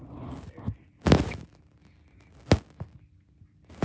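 Handling knocks on the recording phone while a pair of plastic sunglasses is handled right against it: three dull thunks about a second and a half apart, the first the loudest, with a soft rustle before them.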